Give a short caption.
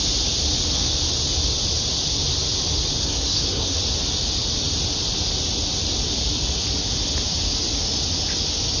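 A steady, high-pitched insect chorus.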